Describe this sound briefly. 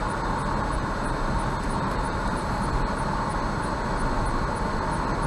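Steady road and tyre noise with engine hum from a car cruising at about 73 km/h, heard from inside the car.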